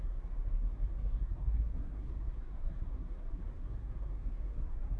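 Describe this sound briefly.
A steady low rumble with a faint hiss above it and no clear events.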